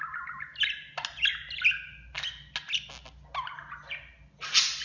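Budgerigar chattering in quick runs of chirps, warbles and sharp clicks. Near the end comes one loud, harsh call.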